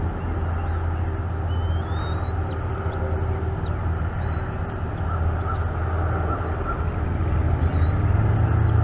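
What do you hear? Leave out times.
Steady low outdoor rumble.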